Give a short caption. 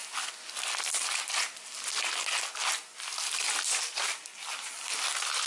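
Hands squeezing and kneading a thick slime packed with foam beads, making a dense, uneven run of small clicks and pops.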